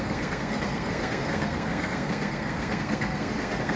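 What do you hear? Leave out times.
Vande Bharat electric multiple-unit trainset passing at speed: a steady, loud rush and rumble of its coaches and wheels on the rails.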